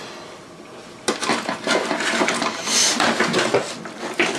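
Small hard parts being handled on a workbench: a circuit board and its cable shifted and set down, making a run of light clicks, taps and rustling that starts about a second in.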